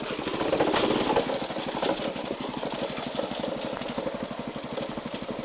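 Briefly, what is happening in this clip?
Small engine of a homemade go-kart running steadily, swelling louder and easing off several times.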